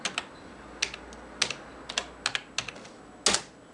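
Typing on a desktop computer keyboard: irregular key clicks at an uneven pace, with a louder, longer clatter of keys near the end.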